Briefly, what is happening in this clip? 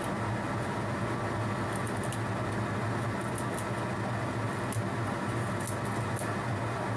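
Small paring knife cutting and shaving raw broccoli stems held in the hand.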